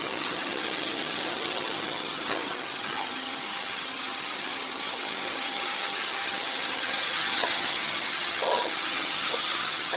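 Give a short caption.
Several robot vacuums running together on a tiled floor, a steady whirring of suction motors and brushes with a low hum underneath.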